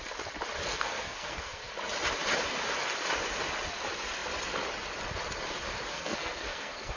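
Water splashing and churning as a lion and an antelope struggle in a river, loudest about two and a half seconds in, with wind rumbling on the microphone.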